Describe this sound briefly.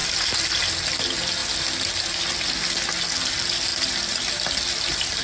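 Pork chops sizzling steadily in hot oil in a nonstick frying pan.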